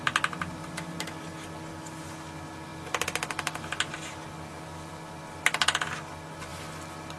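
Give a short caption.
Kitchen knife cutting through a baked revani in a metal baking tray.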